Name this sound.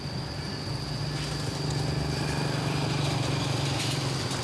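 traffic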